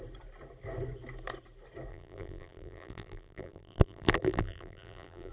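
Steady low rumble of a boat on open water, with a sharp knock about four seconds in and a few quick clicks just after, as the GoPro is handled up close.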